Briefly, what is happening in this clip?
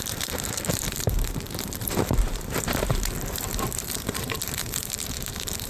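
Wood campfire crackling.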